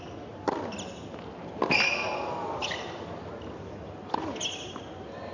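Tennis rally on a hard court: about five racket strikes on the ball a second or so apart, some followed by short player grunts, with high sneaker squeaks between shots.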